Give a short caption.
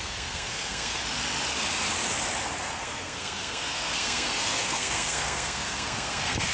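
Steady rain and wind on the microphone.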